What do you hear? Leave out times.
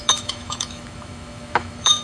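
Scattered light clinks of drinking glasses and cutlery at a quiet dinner table.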